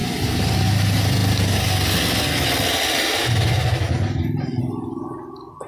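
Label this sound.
vehicle engine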